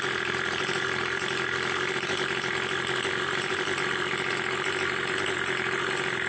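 49cc pocket bike engine mounted on a bicycle, idling steadily.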